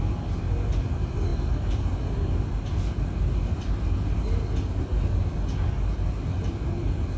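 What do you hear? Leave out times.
Steady low background rumble, with faint light ticks scattered through it.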